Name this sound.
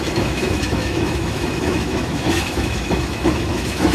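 turntable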